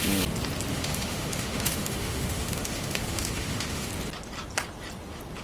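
Pork neck slices and minari sizzling on a cast-iron griddle: a steady frying hiss with scattered pops of spitting fat, growing quieter about four seconds in.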